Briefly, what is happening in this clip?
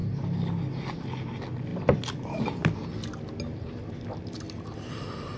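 Close-up eating of noodle soup: chewing and mouth sounds, with a few louder slurping bursts and light clicks of a metal fork and spoon against a glass bowl.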